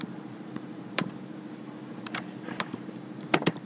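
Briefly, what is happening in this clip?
Typing on a computer keyboard: single keystrokes and short bursts of several keys with pauses between, over a steady low hum.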